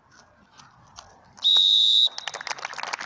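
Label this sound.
whistle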